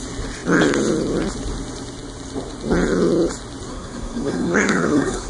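Silver Bengal kitten growling three times, each growl a low, rough buzz under a second long: possessive play-growling over a toy it is holding on to.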